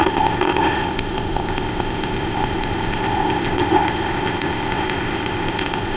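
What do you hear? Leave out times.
Airflow buffeting an action camera's microphone in flight under a tandem paraglider, a steady rushing rumble.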